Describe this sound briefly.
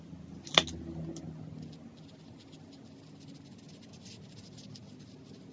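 A few sharp plastic clicks and a knock as an art marker is handled and uncapped.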